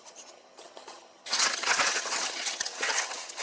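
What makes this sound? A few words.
chip bag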